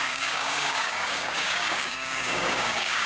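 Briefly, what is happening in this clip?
An engine revving up, holding and easing off several times, over a steady hiss of spraying water and fire.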